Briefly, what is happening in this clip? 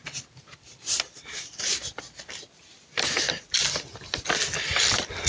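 Footsteps crunching on dry leaf litter along a dirt forest path, in irregular crackly bursts.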